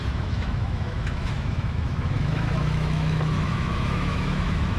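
Street traffic: a steady low rumble of motor vehicles running past, with one engine's hum swelling up about two seconds in and fading again near the end.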